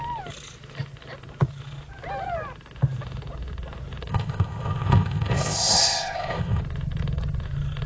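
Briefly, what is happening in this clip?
Newborn kittens mewing.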